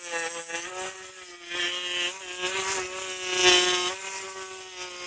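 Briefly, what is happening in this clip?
Milwaukee M12 Hackzall one-handed reciprocating saw running, its blade cutting through a motorcycle saddlebag lid along a template with a buzzing whine.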